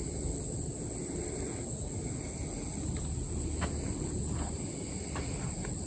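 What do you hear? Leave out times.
Steady high-pitched drone of insects such as crickets.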